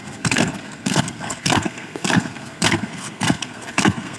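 A squad of cadets marching in step on concrete, their shoes striking the ground together in an even beat of roughly two steps a second.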